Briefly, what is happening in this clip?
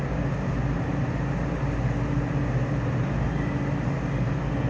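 Hurricane-force wind blowing hard and steadily, with rain, in several clips joined by abrupt cuts. A low steady hum runs under the wind in some of the clips.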